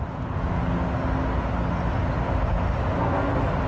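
Steady distant rumble of heavy engines with a faint low hum running through it and no sudden sounds.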